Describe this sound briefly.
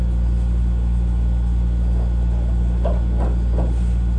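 Steady low hum in a workshop.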